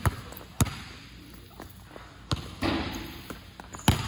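Basketball being dribbled on an indoor court floor: a handful of sharp bounces at uneven intervals, the loudest just after four seconds in. A short rustling noise comes about three seconds in.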